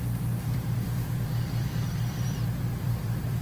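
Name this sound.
hum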